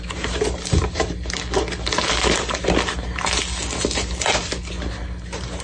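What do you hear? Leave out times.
Paper shipping mailer being handled and torn open by hand: irregular crinkling and crackling of paper.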